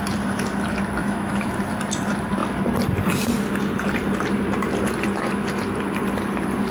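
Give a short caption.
Yellow Labrador puppy eating soft, wet food from a stainless steel bowl: continuous wet lapping and chewing with scattered small clicks.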